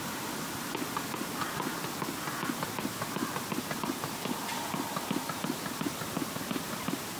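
Light, faint taps in a quick uneven series, about four a second, starting about a second in: footsteps on a hard tennis court and a tennis ball being bounced before a serve.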